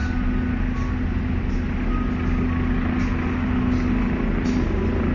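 Steady low engine rumble with a constant hum, and faint short high hisses recurring irregularly about once a second.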